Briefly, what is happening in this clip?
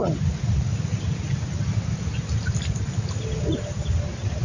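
Insect chorus, such as crickets, making a steady high-pitched shrill throughout.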